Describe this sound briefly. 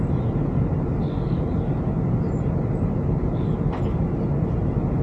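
Heavy diesel engine idling steadily, a low even rumble, with a few faint short ticks over it.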